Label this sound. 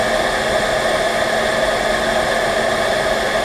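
blower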